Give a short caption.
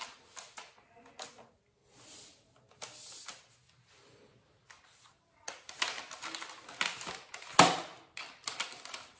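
Plastic clicks, rattles and knocks from a Nerf Fortnite rocket blaster being handled and loaded with a foam rocket.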